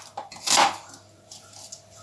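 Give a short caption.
Kitchen knife chopping an onion on a plastic cutting board.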